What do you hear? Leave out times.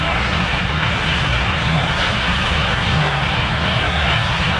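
Vintage threshing machine running at a steady speed as sheaves are fed into its drum: a continuous even drone with a strong steady low hum.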